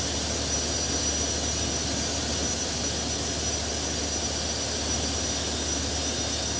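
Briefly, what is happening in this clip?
Steady, unbroken drone of a boat's engine running at constant speed, mixed with a wide hiss of wind and water on the river.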